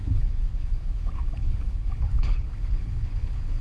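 Low steady rumble of wind and water around a kayak while a spinning reel is cranked to bring in a hooked trout, with a few faint ticks and one short sharp sound about two and a half seconds in.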